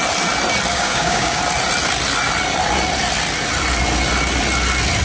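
Electric fillet knife running with a steady motor buzz as its reciprocating blade saws a fillet off a redfish (red drum).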